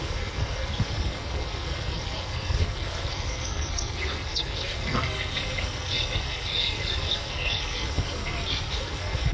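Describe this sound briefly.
Wild birds calling with scattered short chirps and trills over a steady low rumble.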